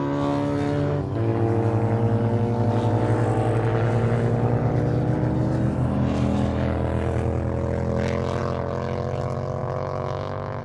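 Classic racing motorcycle engine running hard as it goes past on the circuit, its note climbing steadily, with a short break in the note about a second in. The sound drops off suddenly near the end and fades as the bike pulls away.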